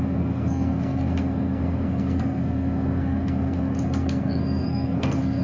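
A steady low hum with a constant drone, and two short faint high rising chirps about two thirds of the way through.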